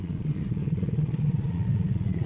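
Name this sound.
motorcycle engine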